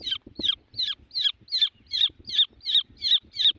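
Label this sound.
francolin chick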